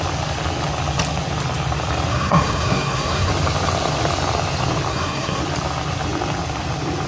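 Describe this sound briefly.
Samosas frying in a pan of hot oil.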